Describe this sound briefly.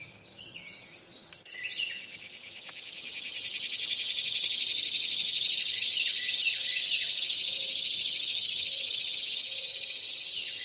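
Summer woodland insect and bird chorus.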